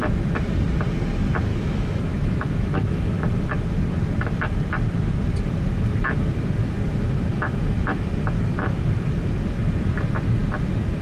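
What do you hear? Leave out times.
Cockpit noise of an Airbus A320 taxiing: a steady low rumble with frequent short, irregular clicks over it.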